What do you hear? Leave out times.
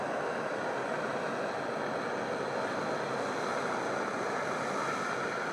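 Electric heat gun running steadily, its fan blowing hot air onto a gypsum board, a constant rushing noise with a faint whine.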